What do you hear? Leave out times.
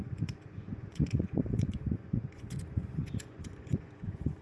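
Handling noise on a phone's microphone.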